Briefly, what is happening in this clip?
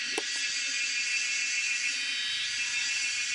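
Honeybee swarm clustered on a branch, a steady dense buzz of many bees.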